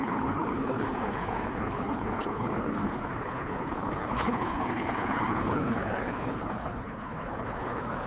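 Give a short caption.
Jet noise from two EA-18G Growlers flying past overhead, each powered by twin General Electric F414 turbofans.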